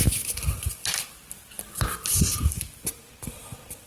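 Irregular thuds and knocks from an upstairs apartment, as of stomping overhead. Dull low thuds come near the start and about two and a half seconds in, with sharp clicks about one and two seconds in.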